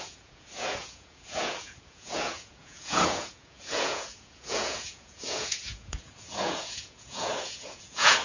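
Straw broom sweeping a carpet: soft, rhythmic swishes, roughly one stroke every second, with one louder stroke near the end.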